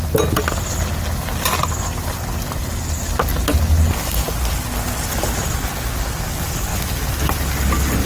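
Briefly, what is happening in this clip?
Metal spoon clinking and scraping against a steel pan as simmering chicken feet and cabbage are scooped out onto a plate. There are scattered sharp clicks.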